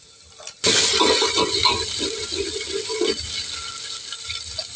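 A metal spoon stirring and scraping a frying tadka of onions and spices in an aluminium pressure cooker. It starts suddenly about a second in with rapid scraping strokes, several a second for a couple of seconds, over the sizzle of the hot oil, and eases off toward the end.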